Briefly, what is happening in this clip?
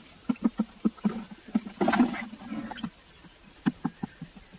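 Quail scrabbling and pecking around a grain-baited pit trap: a run of quick, irregular light taps.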